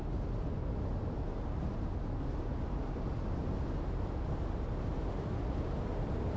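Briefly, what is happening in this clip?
Steady wind rushing over the microphone, with the low rumble of a vehicle driving along a paved road.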